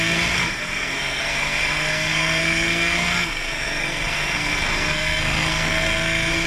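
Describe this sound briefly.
Porsche Cayman race car's engine at full throttle, its pitch climbing through several upshifts.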